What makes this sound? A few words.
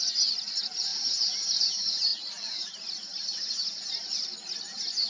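insects and birds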